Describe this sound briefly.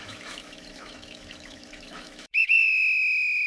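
Aquarium water bubbling and trickling over a steady low hum.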